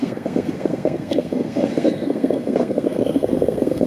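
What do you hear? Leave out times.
Hooves of a field of harness-racing trotters and the wheels of their sulkies on a dirt track: a dense run of rapid hoof strikes that grows louder as the horses approach.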